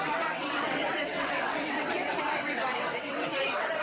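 A woman speaking over the chatter of a crowded room.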